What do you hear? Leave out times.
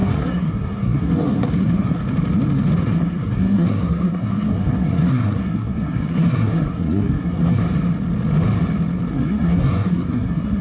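Sportbike engine idling steadily, with wind buffeting on the microphone.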